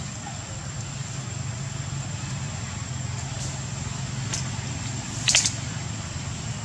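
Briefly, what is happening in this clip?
Outdoor background sound.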